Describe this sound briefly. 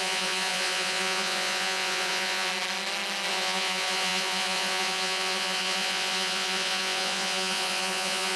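DJI S1000 octocopter's electric motors and propellers heard from the camera on board.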